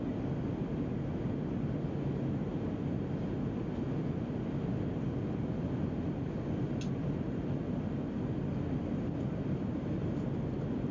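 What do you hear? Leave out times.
Steady cabin noise inside an Airbus A319-131 airliner: an even rush of air and the drone of its IAE V2500 turbofan engines.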